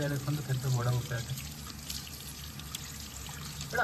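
Water running from a kitchen tap onto a papaya and splashing into the sink as hands rub the fruit clean, with a voice over roughly the first second.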